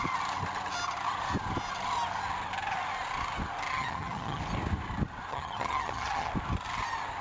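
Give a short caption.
A large flock of sandhill cranes calling together in a continuous warbling, bugling chorus. Wind buffets the microphone in irregular low gusts.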